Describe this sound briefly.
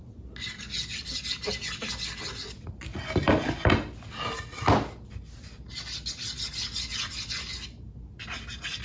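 Woodworking on mahogany boards.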